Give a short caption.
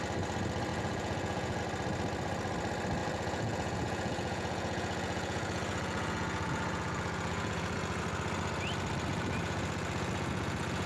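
An engine running steadily with an even hum that holds its pitch.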